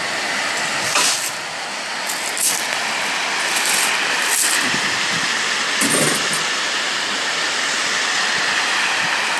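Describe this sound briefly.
Steady outdoor background hiss and hum with no clear single source, broken by a few sharp clicks.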